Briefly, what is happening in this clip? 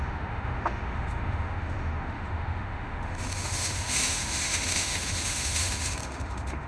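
Barred hens pecking feed from the dirt, with a few faint short peeps and soft pecks over a steady low rumble of wind on the microphone.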